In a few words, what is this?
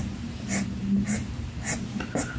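colored pencil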